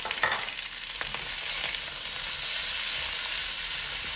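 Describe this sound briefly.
Chopped vegetables sizzling in hot oil in a metal wok, steadily hissing while a spatula stirs and scrapes them around the pan.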